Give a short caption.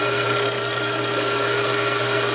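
Small lathe running steadily, a constant hum with several steady tones, while a hand-held turning tool scrapes the spinning wooden wheel blank to round the top of the tire.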